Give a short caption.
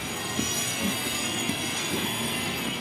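CPTM electric multiple-unit commuter train running past close by, a steady noise of wheels on the rails with irregular clicks and faint squeal.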